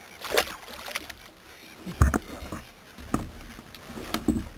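Water splashing and a handful of separate knocks and bumps in a sit-on kayak, the strongest about two seconds in, as a largemouth bass is let go over the side and the rod is picked up.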